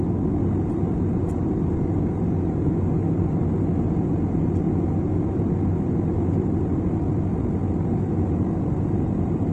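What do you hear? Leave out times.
Steady cabin noise of a jet airliner flying above the clouds: a constant low rumble of engines and rushing air, heard from inside the cabin.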